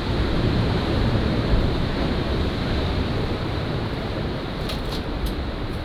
On the coast, Facing hillside, sound of the waves